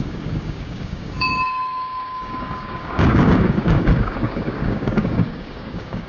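Thunder rumbling. About one and a half seconds in, a single bell-like chime rings out clearly and holds for under two seconds. Then a loud thunderclap breaks about three seconds in and rolls away over the next couple of seconds.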